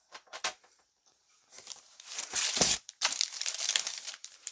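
Packaging crinkling and rustling as a CGC-graded comic slab is unwrapped from its shipping packing, with a couple of light clicks about half a second in and a dull thump midway.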